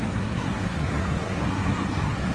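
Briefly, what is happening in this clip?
Steady roar inside an aircraft in flight: engine and airflow noise with a low, even hum underneath, unchanging throughout.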